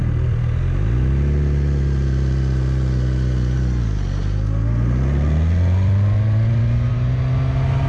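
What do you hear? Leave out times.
Sport motorcycle engine heard from the rider's position under a steady rush of wind and road noise.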